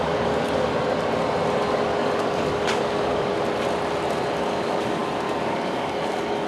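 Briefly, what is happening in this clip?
TYM T654 tractor's diesel engine running steadily while its loader grapple works through brush.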